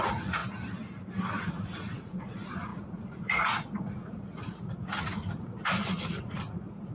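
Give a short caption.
Steam iron sliding and rubbing over a sheet of coffee-dyed paper on a cloth-covered surface, with scraping and rustling as the stiff paper is pressed flat and handled.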